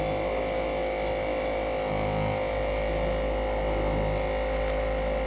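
Steady electrical hum and buzz from a heated LCD separator machine running during glass separation, made up of a low drone with fixed higher tones over it.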